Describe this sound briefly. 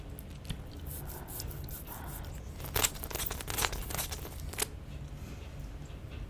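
Close-miked wet mouth sounds of licking and sucking a hard twisted lollipop: scattered wet clicks and smacks of tongue and lips on the candy.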